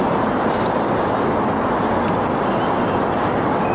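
Steady distant rumble of an approaching GB Railfreight Class 66 diesel locomotive, its two-stroke EMD V12, and its freight wagons. A couple of faint small-bird chirps come over it, one near the start and one near the end.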